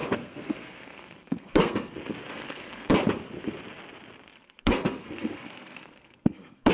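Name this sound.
firework cake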